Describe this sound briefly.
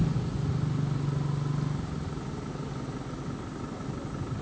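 A vehicle's engine idling with a steady low hum.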